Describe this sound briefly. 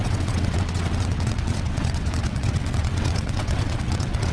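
Rolls-Royce Griffon 58 36.7-litre V12 aero engine running steadily on a test stand, driving its propeller.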